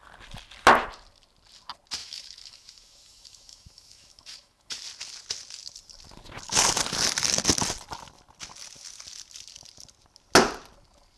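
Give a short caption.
Inflated plastic air-cushion packing being squeezed and burst: several sharp pops.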